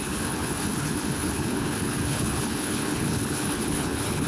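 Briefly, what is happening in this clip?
Steady aircraft turbine noise with a constant high whine from a KC-130J Hercules, its tone and balance changing abruptly several times.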